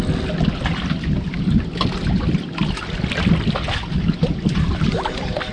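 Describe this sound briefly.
Gusty wind noise on the microphone over water lapping against shoreline rocks.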